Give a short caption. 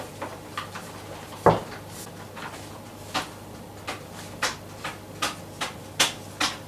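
A long thin rolling pin and a sheet of phyllo dough knocking and slapping on a floured countertop as the dough is wound on the pin, lifted and laid out again.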